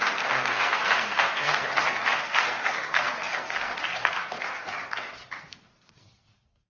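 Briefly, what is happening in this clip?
Audience applauding.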